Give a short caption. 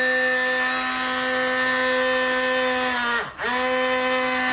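Hand-held stick blender running steadily with a motor whine, puréeing a thick momo achar of tomatoes, roasted soybean powder and sesame paste with a little water in a glass bowl.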